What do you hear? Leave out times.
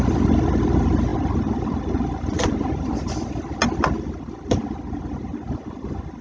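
Low rumbling noise that slowly fades, heard through a small laptop speaker, with scattered sharp clicks.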